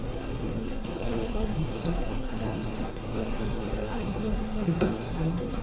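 Steady electrical hum of the running OFDA fibre-analyser setup and its monitor, with a couple of faint light ticks as fingers work wool snippets on the glass slide.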